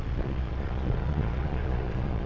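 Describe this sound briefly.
Motorbike engine running steadily while riding, with a continuous low rumble.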